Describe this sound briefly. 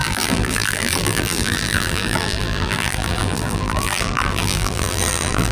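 Dog claws scratching and tapping on flattened cardboard, with a few sharp clicks.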